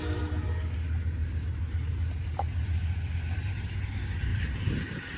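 Low, steady vehicle rumble from a passenger train pulling away and cars idling at the crossing, dropping off about four and a half seconds in.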